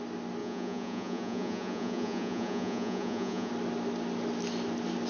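Steady machine hum in a small room, a constant low drone with no words over it, and two faint short high sounds near the end.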